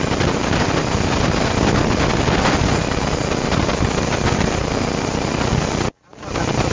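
Wind and road noise from filming out of a moving vehicle: a steady rushing hiss with low, rumbling buffets on the microphone. It cuts off abruptly about six seconds in, then fades back up.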